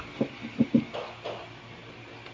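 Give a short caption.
Steel 1911 pistol parts being handled and fitted together by hand.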